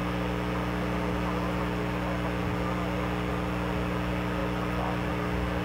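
A steady low hum of several even tones over a constant background hiss, unchanging throughout.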